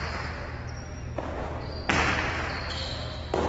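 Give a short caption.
Jai alai rally: the hard pelota cracking off the fronton walls and being caught and flung from wicker cestas, each hit echoing through the large hall.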